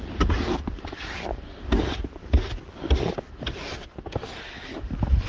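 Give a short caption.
Snow brush sweeping snow off a car's body: a series of quick, irregular brushing and scraping strokes.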